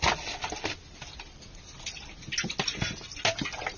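Scattered clicks, taps and small wet sounds of a utensil and food being handled in a cooking pot, with one sharper knock about three and a half seconds in.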